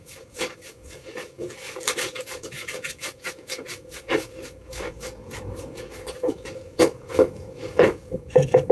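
Quick back-and-forth strokes of a small hand brush or sanding block rubbed over a rough wooden slab table top, about three strokes a second. Near the end the strokes give way to a few louder knocks.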